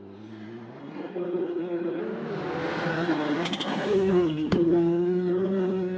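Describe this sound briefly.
Rally car engines revving hard one after another, the pitch climbing and dropping in steps through gear changes, with a few sharp cracks.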